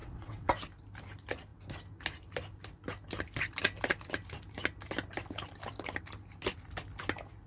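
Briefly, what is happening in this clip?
A metal fork beating eggs into mashed banana in a stainless steel mixing bowl.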